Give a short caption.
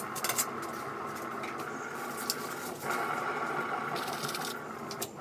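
Metal palette knife scraping and rubbing over cream icing on a cake as the cake turntable is turned.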